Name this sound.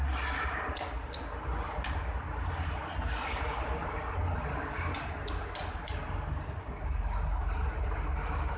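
cable handling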